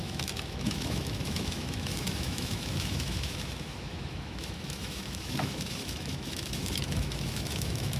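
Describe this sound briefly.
Rain hitting a moving car's roof and windscreen, with scattered sharp drop ticks, over a steady low rumble of engine and tyres on a wet road, heard from inside the cabin.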